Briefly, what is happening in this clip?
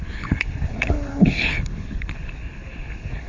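Water sloshing and gurgling against a GoPro's waterproof housing held at the water's surface, with scattered ticks of droplets.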